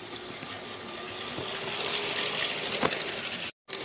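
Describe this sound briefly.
LEGO trains running on plastic track.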